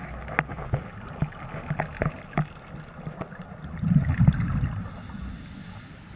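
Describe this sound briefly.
Underwater sound of a scuba diver.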